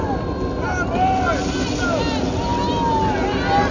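Several voices shouting and calling out in short, overlapping, rising-and-falling cries, over a steady rush of wind on the microphone.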